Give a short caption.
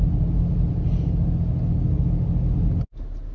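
Steady low drone of a Toyota FJ Cruiser's V6 engine and tyre rumble heard inside the cabin while driving.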